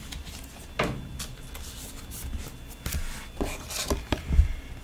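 Trading cards being handled: light scrapes, slides and small taps as cards are set down and slid off a stack by hand, several separate clicks spread through.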